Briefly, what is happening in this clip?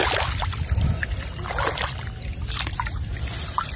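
Shallow muddy water in a flooded rice paddy splashing and trickling.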